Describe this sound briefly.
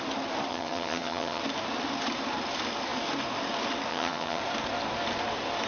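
Packaging-line machinery running steadily: the continuous mechanical noise of a flow-wrapping machine and conveyor, with faint clicks now and then.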